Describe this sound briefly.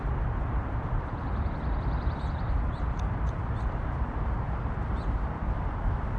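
Steady outdoor background noise, strongest in the low range.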